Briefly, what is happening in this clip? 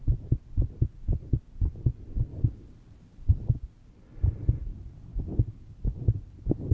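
A person's heartbeat heard through a stethoscope fitted with a lapel mic: fast, dull thumps coming very irregularly.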